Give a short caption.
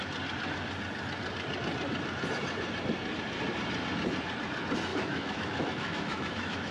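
Passenger train running on the line, a steady rumble with wheels clacking over rail joints.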